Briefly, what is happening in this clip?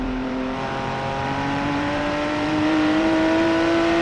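Singer-reimagined Porsche 911's naturally aspirated flat-six engine at full racing pace, its note climbing under acceleration and falling away several times.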